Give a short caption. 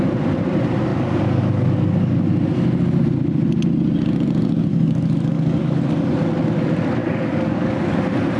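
Steady drone of a running machine with a constant hum, unchanging in pitch.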